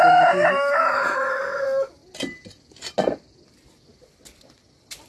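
A rooster crowing once, a call of about two seconds that ends on a drawn-out, slightly falling note, followed by a few faint knocks.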